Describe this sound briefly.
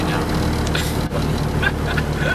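Diesel engine of an older vehicle running steadily under load as it climbs a highway grade, heard from inside the cab with road noise.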